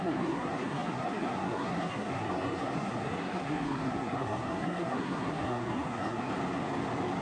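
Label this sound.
blowtorch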